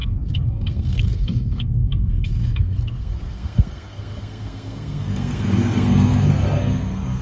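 Low rumble inside a moving car's cabin, with a few faint clicks. About three and a half seconds in there is a single sharp click, after which a similar steady low rumble continues and swells slightly near the end.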